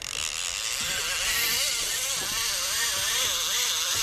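Clicker ratchet of a multiplier sea-fishing reel buzzing as a hooked shark runs and strips line off the spool. It starts abruptly, and its pitch wavers up and down with the speed of the run.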